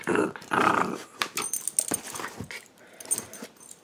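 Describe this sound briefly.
Corgi puppy growling during a tug-of-war over a rope toy.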